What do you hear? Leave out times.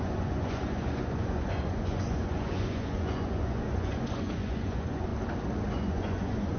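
Hot steel rolling mill running: the roll stands and their drives give a steady, loud rumble and clatter, with sharp clanks now and then as red-hot bars pass through the rolls.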